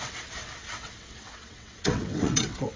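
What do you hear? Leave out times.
Stir-fried udon noodles and vegetables sizzling in a pan while being tossed with chopsticks.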